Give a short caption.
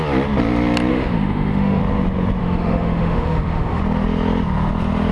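250cc four-stroke single-cylinder motocross bike engine, heard close up from the rider's seat, revving up and falling back again and again as the throttle is opened and closed along the trail.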